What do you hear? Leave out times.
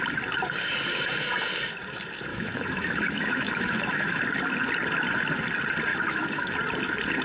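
Underwater bubbling and rushing water, steady and dense, with a few brief hissing surges of bubbles.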